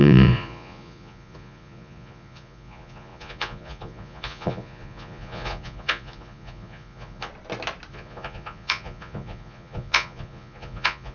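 Light scattered clicks and taps of small plastic parts and screws being handled and fitted inside a plastic model ship hull, several a second at times. Just after the start there is one brief loud sound that falls in pitch.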